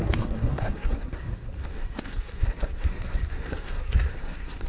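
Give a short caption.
Wind buffeting the microphone of a handlebar-mounted camera as a mountain bike rolls over a rough trail. The bike rattles and knocks with many sharp clicks over the bumps.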